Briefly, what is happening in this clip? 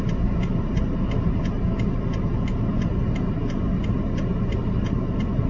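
Car engine idling steadily.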